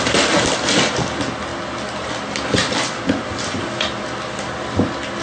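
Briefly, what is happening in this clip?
Two grey cats play-fighting on a wooden floor: a run of thumps and knocks as they tumble and scrabble, over a steady hiss.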